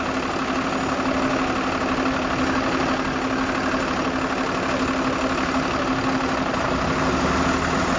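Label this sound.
bus engine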